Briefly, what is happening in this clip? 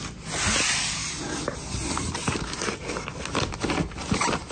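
Plastic packaging bags crinkling and rustling as TV accessories are handled and unwrapped, with scattered light clicks and taps.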